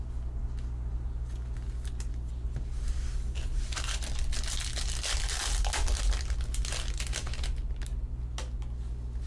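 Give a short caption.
A foil trading-card pack being torn open and crinkled by hand.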